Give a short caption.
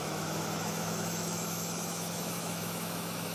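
Heavy diesel engine of a Caterpillar bulldozer running steadily while clearing snow.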